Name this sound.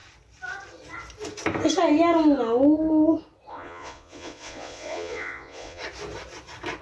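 child voice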